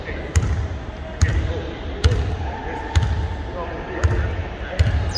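A basketball being dribbled on a hardwood court, a steady bounce a little under once a second, seven bounces in all, with voices faintly in the background.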